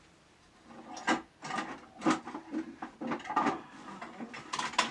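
Hard objects being rummaged through and knocked together: an irregular run of sharp clicks and clattering knocks, starting about a second in.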